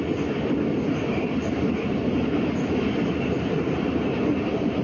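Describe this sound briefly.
Metro train heard from inside the car, running through the tunnel with a steady, loud rumble of wheels on rail.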